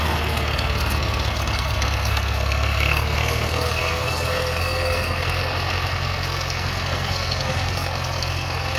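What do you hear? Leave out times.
Tractor diesel engine running steadily while pulling a seed drill during sowing, slowly fading as it moves away.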